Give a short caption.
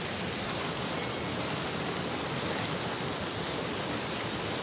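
A fast mountain river running through whitewater rapids: a steady, unbroken rush of churning water.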